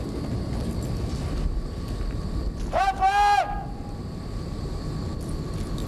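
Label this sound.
gunfire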